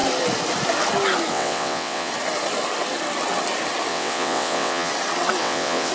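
Steady rush of water in a zoo polar bear pool as the bear swims, with faint voices of onlookers in the background during the first second or so.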